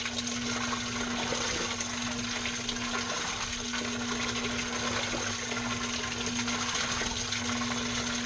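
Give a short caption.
Washing machine running with clothes and water in the drum, heard from inside the drum: a continuous watery churning over a steady motor hum and a faint steady high whine.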